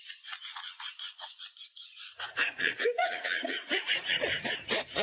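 Laughter in quick, rhythmic pulses, growing louder and fuller about two seconds in.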